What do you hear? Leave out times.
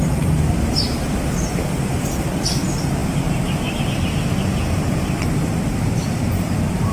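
Outdoor ambience: a steady low rumble with a few short, high bird chirps scattered through it.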